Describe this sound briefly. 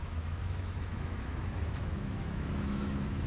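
Street traffic: a steady rumble of passing vehicles.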